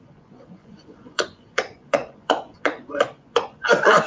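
Steady rhythmic hand claps, about three a second, starting about one and a half seconds in, just after the harmonica blues stops.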